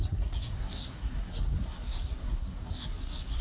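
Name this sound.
birds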